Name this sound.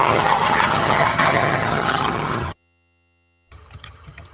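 skateboard, keyboard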